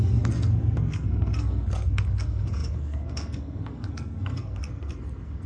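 A farrier's hand tools working on a horse's hoof: a run of irregular sharp clicks and snips over a low rumble.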